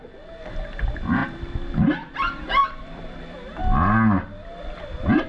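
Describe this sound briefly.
Humpback whale calls heard underwater.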